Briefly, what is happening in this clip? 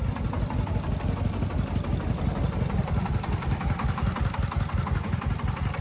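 Homemade three-wheeled công nông truck's small single-cylinder diesel engine running steadily as the brick-loaded truck is driven. Its firing beats come in a rapid, even chug.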